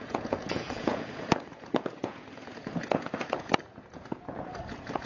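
Paintball markers firing in rapid, irregular strings of sharp pops. The shots are thickest at the start, thin out in the middle and pick up again near the end.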